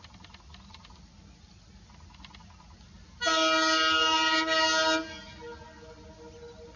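Locomotive air horn sounding one long loud blast of about two seconds, with a brief break near its end, then a fainter lingering tone that dies away.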